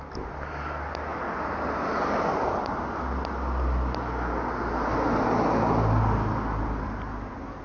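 A car passing by on the street: its engine hum and tyre noise swell to a peak about six seconds in, then fade. A few sharp clicks sound in the first four seconds.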